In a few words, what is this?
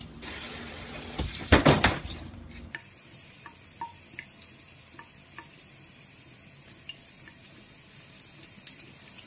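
water tap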